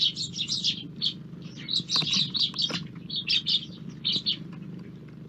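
A flock of Eurasian tree sparrows chirping busily at a bird feeder, in rapid overlapping bursts that thin out and stop about four and a half seconds in.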